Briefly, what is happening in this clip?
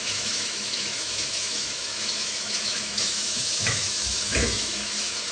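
Kitchen tap running steadily into a stainless steel sink while potatoes are rubbed clean by hand under the stream. Three sharp knocks are spread through it.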